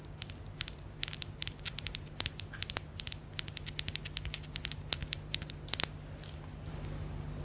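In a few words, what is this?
fingernails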